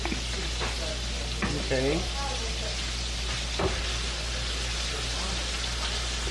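Smoked neck bones and minced garlic sizzling steadily in butter in a pot, with a few light knocks, the loudest about three and a half seconds in.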